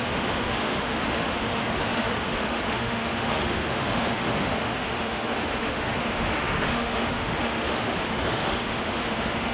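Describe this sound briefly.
Steady rush of propeller wash and wind on an FPV drone's onboard camera microphone, with the motors' steady hum underneath.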